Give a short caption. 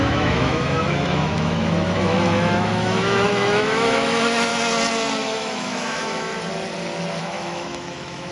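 A pack of sport compact race cars with four-cylinder engines running at full throttle past the fence.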